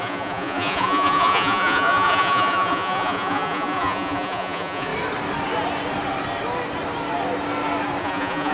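Shouts and calls from players and spectators at a lacrosse game, loudest a second or two in and again near the end, over a steady low hum.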